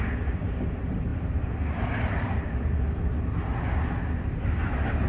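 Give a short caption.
Running noise inside an ETR 104 electric regional train at speed: a steady low rumble from the wheels on the rails, with a hiss that swells and fades several times.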